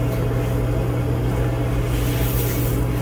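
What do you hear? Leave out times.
A steady low hum.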